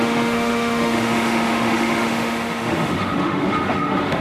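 An engine of heavy machinery running steadily with a low, even hum. The hum stops about three seconds in, leaving a quieter wash of outdoor background noise.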